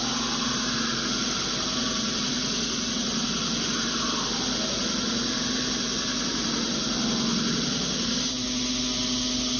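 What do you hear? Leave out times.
Brodbeck Ironworks 2x72 belt grinder running with a 40-grit Combat Abrasives belt, grinding the AEB-L stainless blade of a chef knife: a loud steady hiss and hum.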